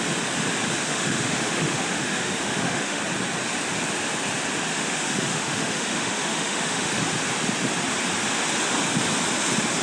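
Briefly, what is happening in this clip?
Steady ocean surf with wind buffeting the microphone.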